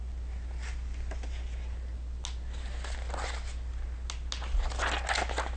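Pages of a picture book rustling and crinkling as they are handled and turned, with a few small clicks, over a low steady hum.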